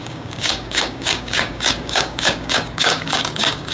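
A deck of tarot cards being shuffled by hand: after a short pause the cards slap and riffle in a quick, even run of about four clicks a second.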